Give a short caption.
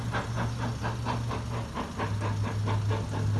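Steam locomotive approaching under power, its rapid exhaust beats growing steadily louder as it nears, over a low uneven rumble.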